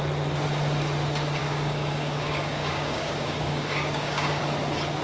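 Steady roar of a commercial kitchen, with a constant low hum running under it and a few faint ticks.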